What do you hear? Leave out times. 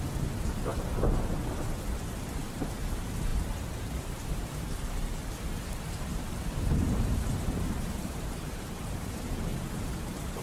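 Steady rain falling, with low rolls of thunder swelling and fading several times.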